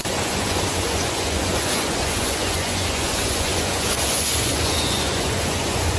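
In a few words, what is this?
outdoor ambience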